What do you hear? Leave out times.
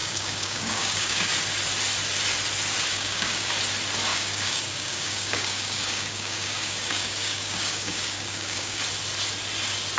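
Beef cubes sizzling as they fry in curry paste and oil in a frying pan. The meat is stirred with a spatula.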